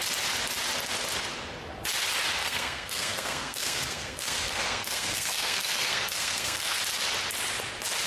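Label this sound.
whip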